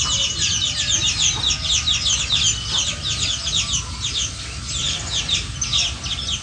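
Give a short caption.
Many small birds chirping in a dense, rapid, high chatter.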